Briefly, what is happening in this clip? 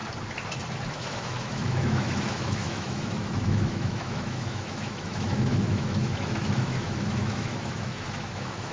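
Steady rain falling.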